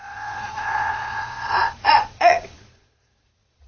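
A child's voice giving one long, high, drawn-out wail, then two short loud cries about half a second apart.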